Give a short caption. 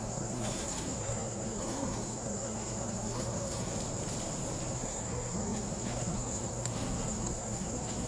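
Steady high-pitched insect chorus in woodland, with faint scattered clicks and rustles that fit footsteps in dry leaf litter.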